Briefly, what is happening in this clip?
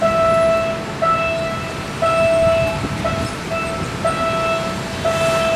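Diesel locomotive approaching and sounding its horn three short times, about a third, two thirds and nearly all the way in.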